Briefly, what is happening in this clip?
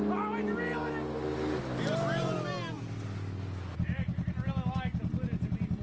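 UTV engines held at high revs as two side-by-sides race on a dirt track, one of them a Polaris RZR RS1 with its 1000 cc parallel-twin.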